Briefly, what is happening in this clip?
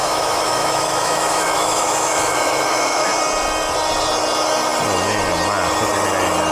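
Small electric air pump running steadily while it inflates a vinyl inflatable pool toy: a constant hum under an even rush of air. Filling is slow.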